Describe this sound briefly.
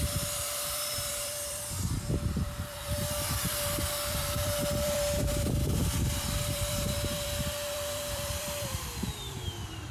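Corded handheld electric fogger spraying disinfectant mist.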